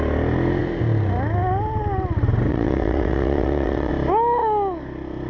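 ATV engine idling with two throttle revs, the pitch climbing and falling back each time; the second rev, near the end, is the louder and sharper. The engine is gunned to lift the front wheels for a wheelie.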